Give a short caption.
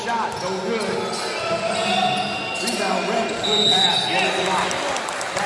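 Basketball game on a hardwood court in a large gym: the ball bouncing, with indistinct voices of players and spectators throughout.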